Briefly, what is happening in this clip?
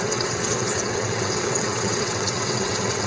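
Flour-coated horse mackerel frying in a pan of hot oil with garlic, ginger and chili.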